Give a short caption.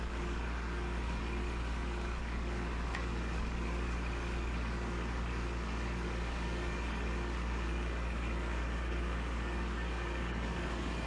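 Kubota L4701 compact tractor's diesel engine running steadily under load while it pushes snow, a constant low drone.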